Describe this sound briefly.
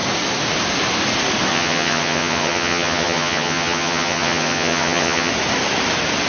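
Floodwater rushing over a river weir: a loud, steady rush of churning white water, the river in spate after heavy rain.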